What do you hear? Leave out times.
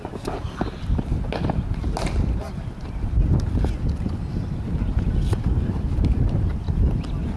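Cricket net practice: scattered sharp knocks of a leather cricket ball off a bat and into the net over a steady low rumble, with faint distant voices.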